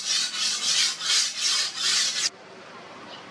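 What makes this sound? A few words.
whetstone sharpening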